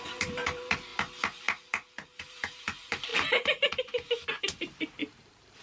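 Hand clapping, a short run of sharp claps about four a second, with laughter joining about three seconds in and trailing off, then quiet near the end.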